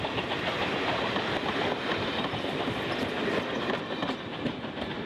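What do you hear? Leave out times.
Steam locomotive 6046 working hard as it approaches.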